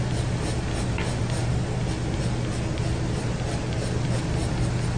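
Colored pencil scratching faintly on paper in quick, even back-and-forth strokes, about five a second.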